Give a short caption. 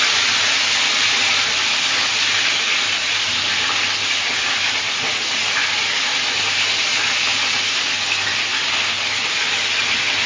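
Chicken pieces frying in hot oil in a pan: a steady sizzling hiss with faint crackles.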